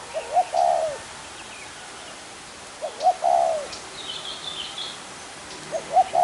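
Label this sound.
dove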